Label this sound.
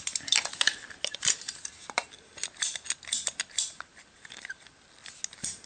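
pipe cutter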